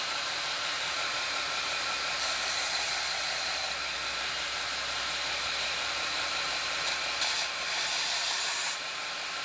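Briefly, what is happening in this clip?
Belt grinder running a partly worn 120-grit belt while a steel knife blade is ground against its small contact wheel, reprofiling the dull edge. The steady grinding hiss shifts and dips briefly a few times as the blade's pressure and contact change.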